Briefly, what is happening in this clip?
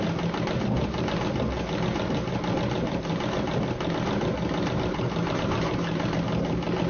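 Treadle sewing machine stitching steadily at a fast, even pace as it does free-motion embroidery fill on hooped fabric.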